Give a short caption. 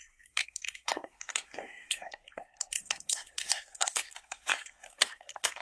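Cat eating up close, with rapid wet chewing and crunching of diced cucumber and tomato on a tortilla.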